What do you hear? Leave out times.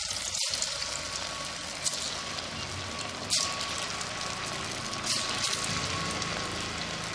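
Marinated fish pieces dropped into hot oil in a kadai, sizzling.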